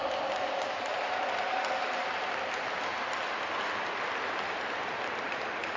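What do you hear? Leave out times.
Small crowd applauding in an ice rink.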